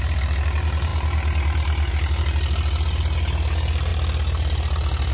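Engine running at a steady speed close to the microphone, a low, even, rapid throb with no change in speed.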